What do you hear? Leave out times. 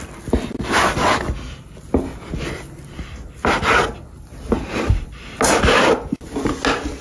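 Hands working dough on a wooden board: the dough is rolled into a log and divided into pieces.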